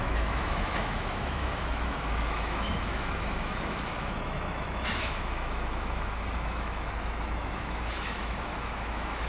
Brock St, Lancaster, UK - The Bells of Lancaster Town Hall
The bells of Lancaster Town Hall. Recorded using the built-in microphones of a Tascam DR-40 in coincident pair with windshield.